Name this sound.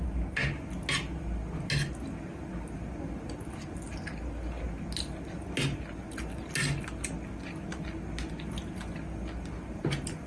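spoon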